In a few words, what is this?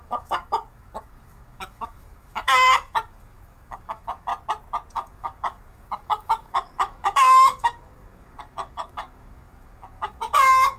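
chicken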